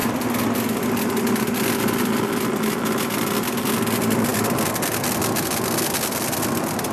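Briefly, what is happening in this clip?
Winnow Wizard seed-cleaning winnower running: the steady whir of its blower and feed motors, with a fine continuous patter of okra seed falling from the feed tray through the air stream.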